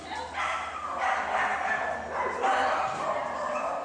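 Dogs barking and yipping, with voices mixed in.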